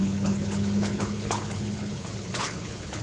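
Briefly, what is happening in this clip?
Steady outdoor background noise.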